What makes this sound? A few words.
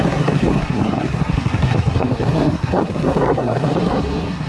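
dirt bike engine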